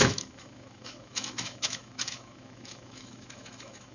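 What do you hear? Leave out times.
Irregular crackling and ticking as a laptop graphics card and the flux on its chip heat under a halogen floodlight during reflow. There are three clusters of clicks with short hissy bursts.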